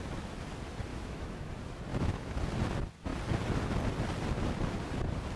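Steady rushing noise of wind on the microphone, rising from about two seconds in and dropping out for a moment near the middle.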